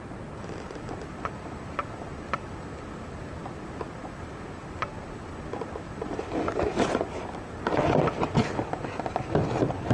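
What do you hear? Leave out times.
Cardboard action-figure boxes handled and shifted by hand: a few light ticks.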